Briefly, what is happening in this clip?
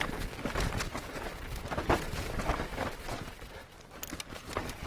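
Mountain bike with coil-sprung suspension front and rear rolling fast down a rocky trail: irregular knocks and clatter of tyres and bike over rocks and roots, over a steady rush of tyre and wind noise.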